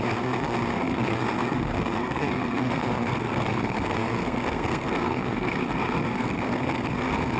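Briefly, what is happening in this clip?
Turbine-powered unlimited hydroplane running flat out at racing speed, heard from inside its enclosed cockpit: a loud, steady rush of engine and water noise.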